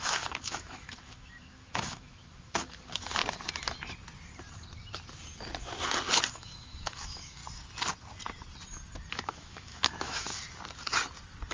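Small hand trowel digging and scraping out wet clay soil through a slit in a plastic pond liner: irregular scrapes and crunches with some crinkling of the liner, the strongest about five and a half seconds in.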